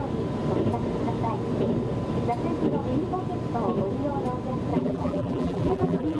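Running noise inside the carriage of a JR Kyushu 787-series limited express train at speed: a steady rumble of wheels on the rails with a faint steady tone above it.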